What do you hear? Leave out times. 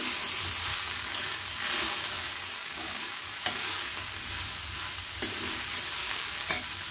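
Metal spatula stirring and scraping chickpea sundal with grated coconut around a metal kadai over a steady frying sizzle.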